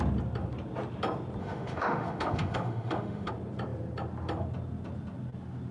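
A run of sharp, light clicks and taps, roughly three a second and unevenly spaced, the loudest about two seconds in, dying away about two-thirds of the way through.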